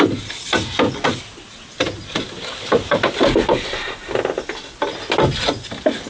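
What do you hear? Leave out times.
Green bamboo poles knocking and rubbing as crosspieces are worked into the holes of a bamboo chair frame's uprights: irregular wooden knocks and thunks in clusters, with two short pauses.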